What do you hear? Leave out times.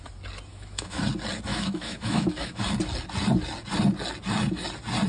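Trimming a Shire horse's hoof: scattered short scraping ticks as the sole is worked.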